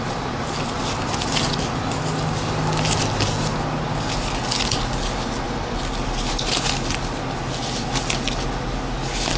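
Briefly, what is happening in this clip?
Paper game tickets being leafed through and shuffled by hand: scattered light rustles and crinkles over a faint steady room hum.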